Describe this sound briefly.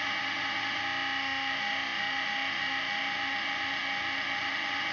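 Electric hair clippers running with a steady buzz.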